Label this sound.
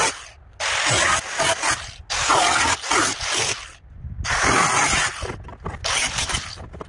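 angle grinder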